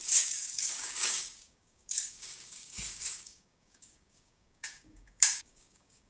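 Small plastic BBs rattling in a plastic bottle in several shakes as they are poured into a toy Uzi BB gun's plastic magazine, then two sharp plastic clicks as the magazine is handled, the second and louder one about five seconds in.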